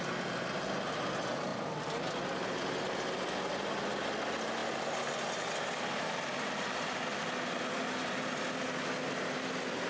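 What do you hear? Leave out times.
Kubota SVL75 compact track loader's diesel engine running steadily as the machine drives about on its rubber tracks.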